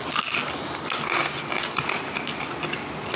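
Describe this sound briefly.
Close-up eating sounds: crispy deep-fried pork knuckle (crispy pata) being bitten, torn apart by hand and chewed, with scattered sharp crunches of the crackling skin.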